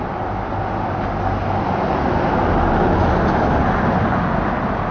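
A motor vehicle passing by on the street, its tyre and engine noise swelling to a peak about three seconds in and then fading.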